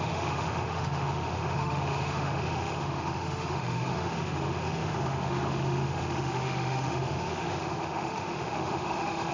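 A 526-cubic-inch Keith Black V8 in a Pro Street drag car idling steadily with a deep, even rumble and no revving.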